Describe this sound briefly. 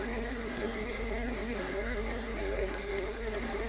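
Steady electrical hum with hiss and a few faint ticks: the background noise of the recording, with no other sound.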